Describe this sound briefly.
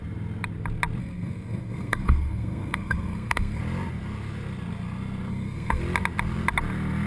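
An ATV engine runs under load while driving through water, with frequent sharp splashes and knocks.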